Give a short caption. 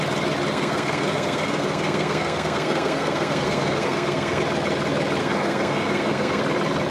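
A farm machine's engine running steadily at constant speed.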